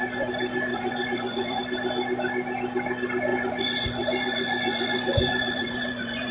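Live bee-removal vacuum running at reduced suction, a steady hum with a faint higher whine, as its hose draws honey bees out of a wall cavity.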